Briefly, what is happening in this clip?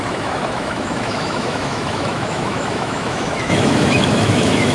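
A river stream flows steadily, with a few faint high chirps.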